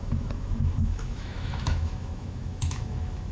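A few faint computer mouse clicks, about a second apart.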